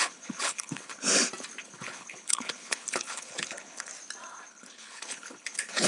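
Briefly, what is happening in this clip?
Close-up eating by hand: wet chewing and mouth smacks, with fingers scooping rice on a steel plate, making many irregular short clicks.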